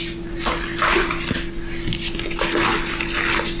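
Small plastic and metal hand tools clicking and clattering as they are handled and pulled from a nylon tool bag pocket, with brief rustling, over a faint steady hum.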